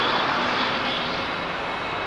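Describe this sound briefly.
Boeing 767-300ER jet airliner engines.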